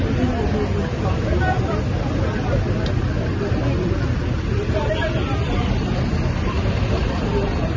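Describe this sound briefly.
Engines of armored vehicles and a pickup truck running close by as a steady low rumble, with people's voices talking over it.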